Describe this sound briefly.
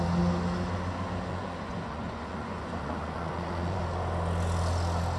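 Road traffic crossing the bridge.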